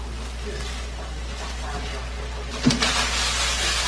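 Chicken strips frying in oil in a wok, a steady sizzle that grows louder about three seconds in, with a brief knock at that point as the pan is handled.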